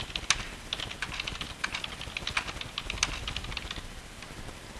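Computer keyboard typing: a quick run of key clicks that thins out after about four seconds.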